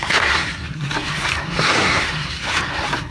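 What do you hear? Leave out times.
Muddy pond water being bailed by hand with a bucket and a metal basin.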